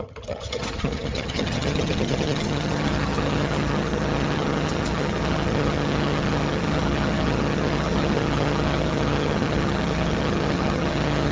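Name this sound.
lawn mower engine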